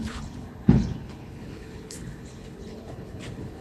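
A metal gate shutting with a single sharp clank about a second in, followed by faint light clicks.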